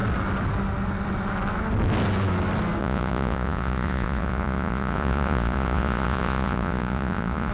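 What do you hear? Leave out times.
Walkera QRX350 Pro quadcopter's brushless motors and propellers droning steadily in flight, heard close up through its onboard camera, the pitch shifting a little as it manoeuvres.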